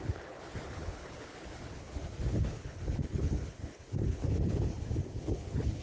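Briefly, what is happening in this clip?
Wind buffeting the microphone in irregular gusts, a low rumble that swells and drops away many times over a faint steady hiss.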